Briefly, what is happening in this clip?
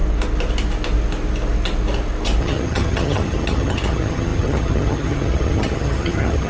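Irregular light metal clicks and scrapes as the flathead screwdriver blade of a Stanley hatchet multi-tool works at the screws of a wall light switch, loosening them.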